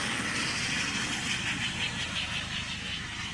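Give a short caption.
Eurocopter EC135 helicopter's turbines and rotor.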